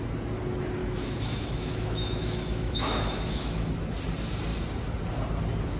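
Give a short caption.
2020 Ford Transit AWD van running steadily on the lift, a low even hum from the engine and drivetrain.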